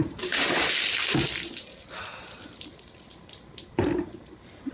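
A bucket of water poured over a man's head, splashing loudly onto him and the paving for about a second, then dripping and trickling away, with a single knock about four seconds in.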